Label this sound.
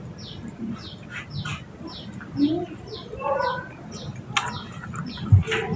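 bird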